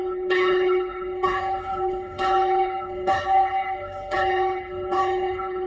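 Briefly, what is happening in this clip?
Small 230 kg church bell, St. Błażej, rung before a service.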